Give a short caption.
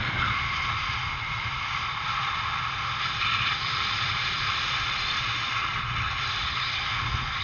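Steady rush of air over the camera during a descent under an open parachute canopy, with a few faint ticks.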